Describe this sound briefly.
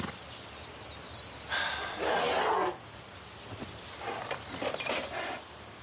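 A downed horse groaning and breathing hard.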